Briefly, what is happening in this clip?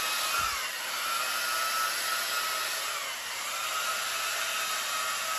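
Electric chainsaw cutting into a block of ice.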